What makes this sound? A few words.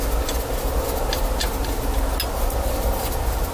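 screwdriver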